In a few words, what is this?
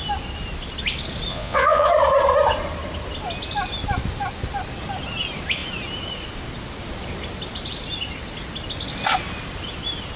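turkey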